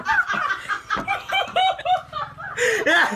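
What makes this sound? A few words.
laughter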